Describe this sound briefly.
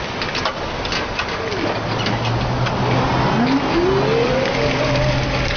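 Small 36-volt electric forklift's drive motor whining as it drives.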